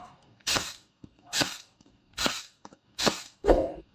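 Max TG-Z cordless stapler firing U-staples into cardboard: four sharp shots a little under a second apart, with a duller knock just after the last.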